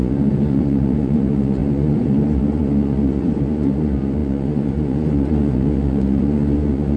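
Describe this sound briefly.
Dash 8 Q400's Pratt & Whitney PW150A turboprop engines and propellers, heard inside the passenger cabin as a loud, steady low drone while the aircraft rolls out on the runway after landing.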